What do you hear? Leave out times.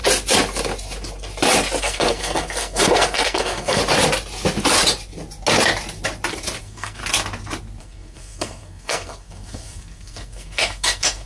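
A Pokémon card Lycanroc GX collection box being opened by hand: cardboard tearing and rustling, with irregular sharp clicks and crinkles of the packaging.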